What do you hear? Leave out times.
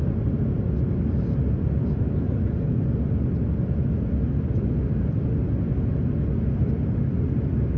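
Steady low cabin drone of an Airbus A330-900neo in the climb after takeoff: its Rolls-Royce Trent 7000 engines and the rushing air, heard from a window seat inside the cabin.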